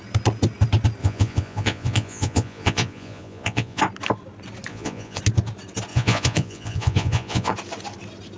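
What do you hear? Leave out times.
Green olives being cracked with a mortar's pestle on a plastic sheet: irregular knocks and dull thuds, with clicks and plastic rustling as the split olives are handled.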